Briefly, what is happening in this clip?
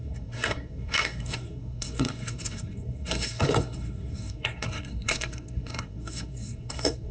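Irregular small clicks and taps of a screwdriver and small metal tools on the plastic chassis and parts of a die-cast model car being taken apart.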